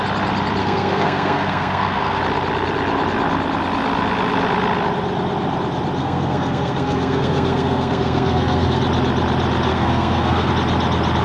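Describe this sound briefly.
Robinson R44 Clipper II helicopter running on the ground after landing, its six-cylinder Lycoming IO-540 engine idling with the rotors turning.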